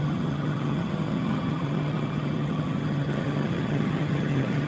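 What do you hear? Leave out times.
Steady low mechanical hum of a running machine.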